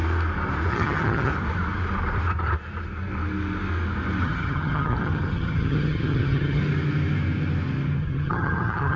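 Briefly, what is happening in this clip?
A 602 Sportsman dirt modified's GM 602 crate V8 running, heard from inside the cockpit. The pitch rises and falls gently throughout.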